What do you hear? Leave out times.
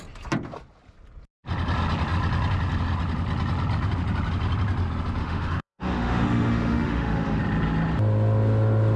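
A boat's 40 hp outboard motor runs at speed with water rushing along the hull, heard in a few clips cut together, its pitch stepping between them.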